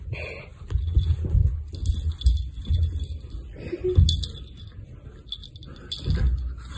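Two small dogs play-fighting on a bed: irregular scuffling and rustling of the bedding, with a small collar bell and harness fittings jingling now and then.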